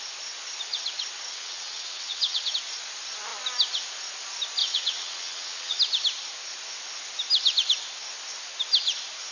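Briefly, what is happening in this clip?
Forest ambience.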